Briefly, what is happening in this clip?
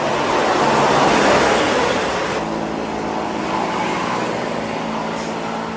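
Road traffic passing.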